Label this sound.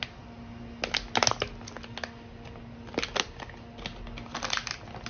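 snack bag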